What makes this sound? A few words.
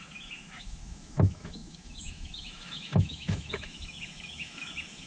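birds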